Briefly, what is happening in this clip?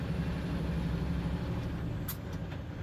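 Truck engine running while driving, with steady road noise.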